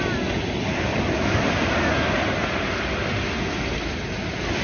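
Sea surf: small waves breaking and washing up a sandy beach in a steady rush.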